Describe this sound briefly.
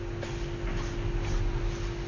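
Wooden spoon stirring and scraping a rough flour-and-water pizza dough in a large bowl, a run of irregular rubbing strokes. A steady low hum runs underneath.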